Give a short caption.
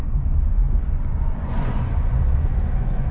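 Steady low drone of a car driving at highway speed, engine and tyre noise together, with passing traffic swelling up and fading several times.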